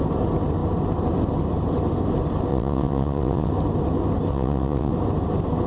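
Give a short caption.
Steady cabin noise of an Airbus A320 in the climb: its CFM56 turbofans at climb thrust and airflow rushing past the fuselage, heard from a window seat over the wing.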